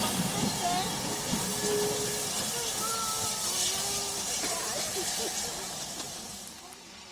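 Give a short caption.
Steam locomotive, LMS Stanier 8F 2-8-0 No. 48305, moving slowly past at close range with loud steam hiss and a run of knocks and clanks from its wheels and motion.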